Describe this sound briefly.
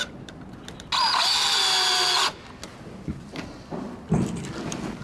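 Cordless drill driving a screw into a wooden stud.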